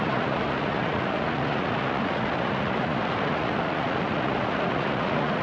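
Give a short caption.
Avro Arrow's Pratt & Whitney J75 turbojet on a ground run, its exhaust going into a steaming detuner.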